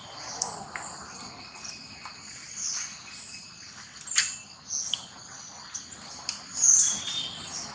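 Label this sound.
ambience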